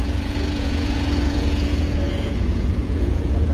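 A car engine idling steadily, a low rumble with a faint even hum over it.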